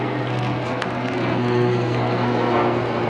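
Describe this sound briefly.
Dash 8 Q400 turboprop climbing out after takeoff: a steady propeller drone with engine noise, slowly getting louder.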